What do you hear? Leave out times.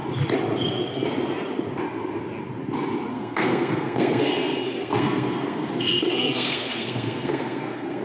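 Tennis practice rally.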